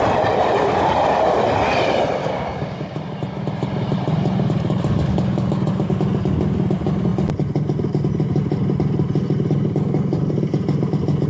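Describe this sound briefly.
Coaches of a passenger train clattering past over the rail joints.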